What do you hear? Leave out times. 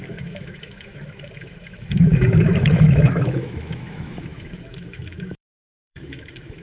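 Scuba divers' exhaled air bubbling out of the regulators underwater.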